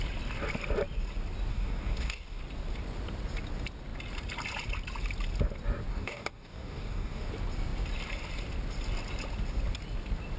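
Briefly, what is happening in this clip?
Hands splashing and sloshing in shallow river water in irregular bursts, over a steady low rumble.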